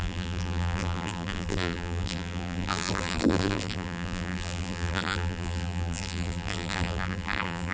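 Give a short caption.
A plastic spoon scraping and tapping against a disposable bowl and a foil tray as food is spooned out.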